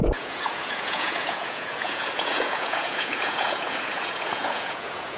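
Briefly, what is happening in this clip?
Muffled underwater sound of moving water against a camera housing, with irregular low thumps and sloshing.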